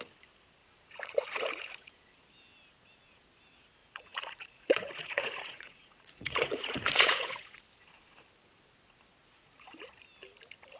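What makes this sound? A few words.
fish splash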